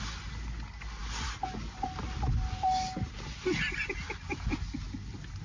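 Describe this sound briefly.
People laughing inside a car over a steady low rumble.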